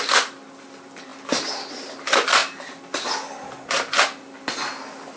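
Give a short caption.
A series of sharp clicks and knocks from things being handled, about eight in all.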